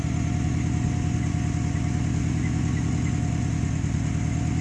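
Dodge pickup truck's engine idling steadily with a fast, even low pulse. The exhaust leaks at the catalytic converter.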